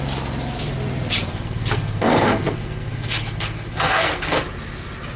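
Plastic bag rustling in short bursts as it is handled and set on a small dial scale, over a steady low hum.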